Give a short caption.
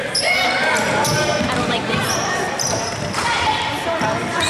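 Basketball game in a gymnasium: a basketball bouncing on the hardwood court amid continual shouts and chatter from players and spectators, echoing in the large hall.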